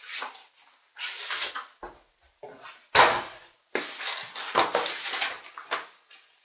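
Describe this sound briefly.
Cardboard box being slid out of an outer cardboard box: a run of rubbing, scraping strokes.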